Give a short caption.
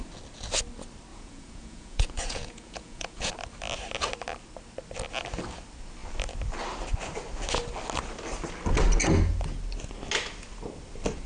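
Handling noise from a handheld camera being moved about: irregular clicks, knocks and rustling.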